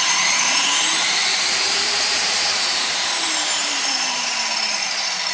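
Dexter 2100 W, 230 mm angle grinder running at full speed with no load, its disc spinning freely: a loud, steady whine and rush of air, with a faint tone that slowly rises in pitch and then falls.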